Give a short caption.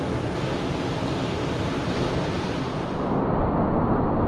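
Whitewater rushing steadily over a river play wave, a loud even wash of moving water.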